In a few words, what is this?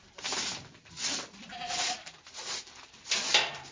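broom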